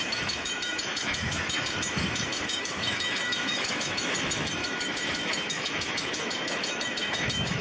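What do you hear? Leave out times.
Freight train cars (covered hoppers, boxcars and tank cars) rolling past close by: a steady noise of steel wheels running on the rails.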